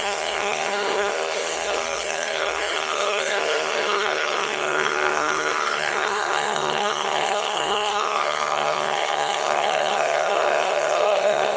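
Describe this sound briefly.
Super stock garden tractor engine revving up sharply as it starts a pull and running flat out under heavy load from the sled.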